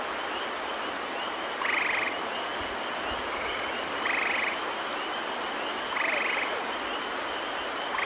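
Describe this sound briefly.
Gray tree frogs calling.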